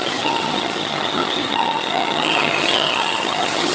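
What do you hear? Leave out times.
Keihan 6000-series electric train rolling slowly along the platform: steady wheel and rail noise with several whining tones from the running gear.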